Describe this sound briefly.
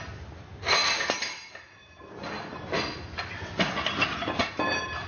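Steel mechanical toe jack clanking as it is worked and pulled out from under the lowered mill: a series of irregular metallic knocks and clinks, several of them ringing briefly.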